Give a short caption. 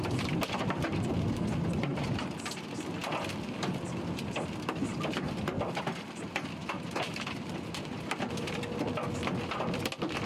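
Hail and heavy rain pelting a car's roof and cracked windshield, heard from inside the cabin: a dense, continuous clatter of separate hits over the hiss of rain.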